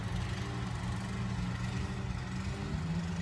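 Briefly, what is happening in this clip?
A motor runs steadily with a low hum.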